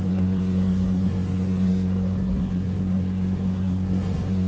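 Steady low machine hum with an unchanging drone, like a motor or engine running nearby.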